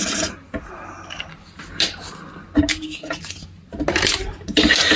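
Plastic marker pens and their caps being handled: a few short, sharp clicks and taps with quiet gaps between them.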